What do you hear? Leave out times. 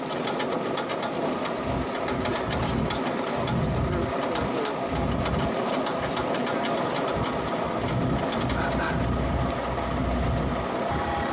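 Small propeller aircraft engine running at a steady pitch, with gusts of wind buffeting the microphone.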